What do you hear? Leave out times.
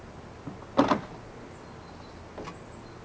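Truma Combi D 6 diesel heater running with a low steady hum while it starts badly and smokes heavily, typical of running at altitude without the high-altitude kit's reduced-delivery fuel pump.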